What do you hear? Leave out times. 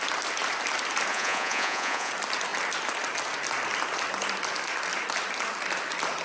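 Applause from a small audience of a dozen or so people, starting suddenly and continuing steadily.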